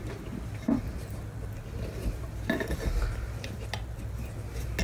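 A few small clicks and knocks from hands handling a small wooden box's lid and a screw, the sharpest about a second in and another near three seconds.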